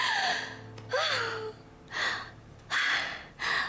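A woman sighing with relief after a success: two voiced sighs that fall in pitch, then three short breathy exhalations.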